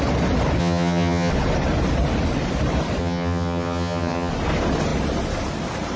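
Wind buffeting a phone microphone: a steady, gusting rush of noise heavy in the low end.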